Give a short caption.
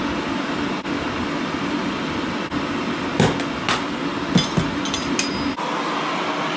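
Kitchen clatter while coffee is made: a spoon and cups clinking on a stone countertop, with sharp clicks and knocks.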